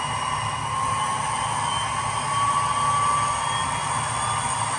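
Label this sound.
model locomotive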